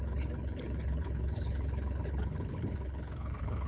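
Kubota L1-185 mini tractor's small three-cylinder diesel engine idling steadily, with a few faint clicks of handling over it.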